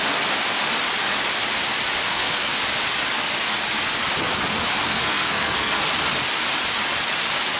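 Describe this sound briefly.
Christ Genius Vitesse rollover car wash in its brush cycle: water spraying and rotating side brushes scrubbing the rear of a car, a steady loud rush of water.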